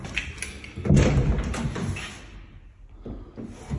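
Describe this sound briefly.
Wooden kitchen cupboard doors being opened and knocked shut.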